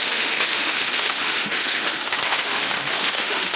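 Many snack-chip bags crinkling and rustling as they tumble out of a cardboard box: a dense, steady crackle of plastic packets.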